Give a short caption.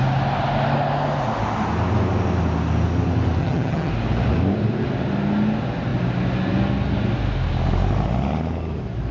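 Engines and exhausts of a procession of Ford Mustangs and a Ford GT passing one after another at low speed. The engine note swells and fades as each car goes by, rising and falling in pitch as they pull away.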